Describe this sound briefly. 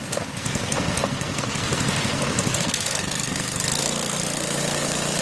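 Small 3.5 hp four-stroke petrol engine (Matsumoto MGX 100) of an MGP-40B 1.5-inch portable water pump running steadily.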